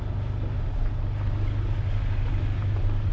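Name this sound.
motorbike engine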